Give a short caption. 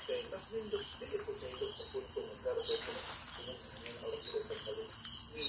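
A steady high-pitched insect trill from a chorus of insects, with a low, broken murmur that comes and goes beneath it.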